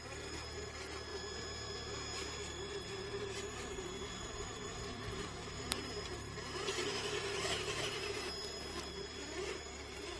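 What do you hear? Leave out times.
Electric drive motor and gearbox of a Traxxas TRX-4 Ford Bronco RC crawler whining as it crawls.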